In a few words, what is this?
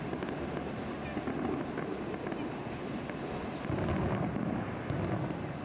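fireworks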